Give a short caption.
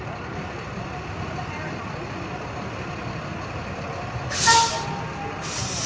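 Heavy boom truck rumbling past at low speed.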